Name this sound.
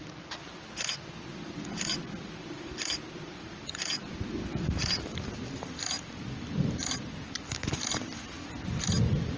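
camera shutter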